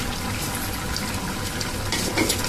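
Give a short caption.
Cowpea and potato curry sizzling and simmering in a steel pot, stirred with a wooden spatula.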